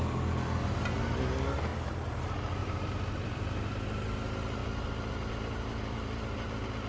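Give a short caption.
Motorcycle engine running as the bike moves off at low speed.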